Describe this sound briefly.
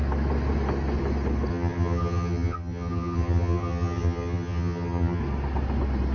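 Heavy diesel engines of dump trucks and a bulldozer running steadily.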